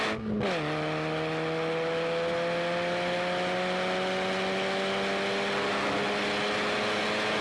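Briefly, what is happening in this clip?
Fiat barchetta's four-cylinder engine, heard from inside the cabin at full pace, with a steady haze of road and wind noise.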